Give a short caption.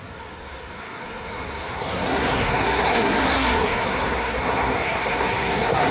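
Royal Mail Class 325 electric multiple unit passing along the platform.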